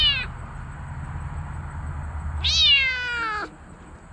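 Mink Bengal kitten meowing twice: a short meow at the start, then a longer one of about a second partway through, both high and falling in pitch.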